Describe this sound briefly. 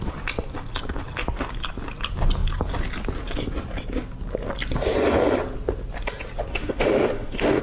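Close-miked eating: crisp crunching bites and chewing of breaded fried chicken, broken by about five loud slurps of noodles from a spicy broth.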